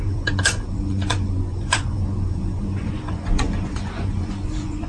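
A few sharp, irregularly spaced clicks as a plastic bullet security camera and a screwdriver are handled at the camera's mount, over a steady low electrical hum.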